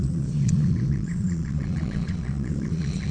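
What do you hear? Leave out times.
Low, steady motor hum from a bass boat.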